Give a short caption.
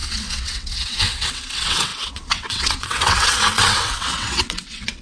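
Painted masking tape being peeled by hand off an acrylic-painted wooden panel.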